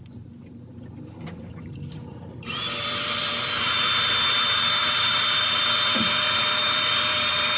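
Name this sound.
heat gun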